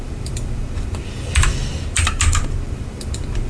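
Computer keyboard keys and mouse buttons clicking: a handful of separate, irregular clicks, with a low steady hum underneath.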